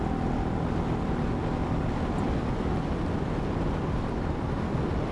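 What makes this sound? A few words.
motorcycle engine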